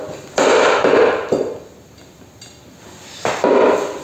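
Homemade coil-spring stool clanking under a man's weight: sharp metallic knocks with a short ring, three about half a second apart, then a pause and two more near the end.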